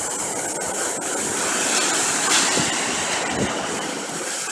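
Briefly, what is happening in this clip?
Ocean surf breaking and washing up the beach.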